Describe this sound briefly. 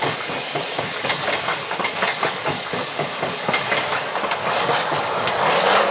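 A red and grey ÖBB regional push-pull passenger train passing close by, its wheels clattering in a steady rhythm over the rail joints.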